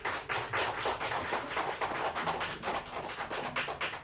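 Applause from a group of people, many quick overlapping claps.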